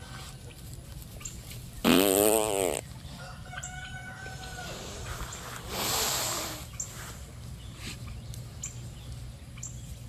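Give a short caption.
Roosters crowing.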